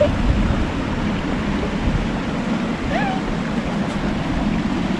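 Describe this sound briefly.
Steady rush of water spilling over a low stone weir.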